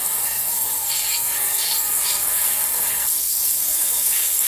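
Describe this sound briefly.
Airbrush spraying paint onto a swimbait lure.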